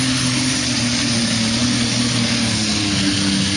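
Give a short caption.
Competition pulling tractor's engine running loud and steady at full throttle as it drags the weight-transfer sled down the track.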